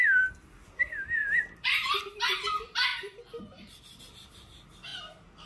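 Fluffy Pembroke Welsh Corgi puppy vocalising: two short, high, wavering whines, then three short loud yips about one and a half seconds in.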